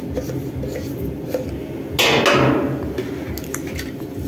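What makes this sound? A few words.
pliers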